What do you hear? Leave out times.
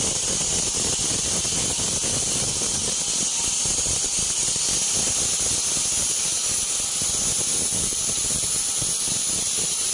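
Band sawmill blade cutting lengthwise through a teak log, slicing off a thin 1 cm board: a steady, high-pitched squeal over the rough noise of the cut.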